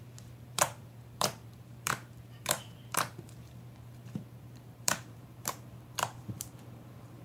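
Homemade glue slime being poked and squeezed by hand, giving about ten sharp clicking pops roughly every half second, with a short pause in the middle.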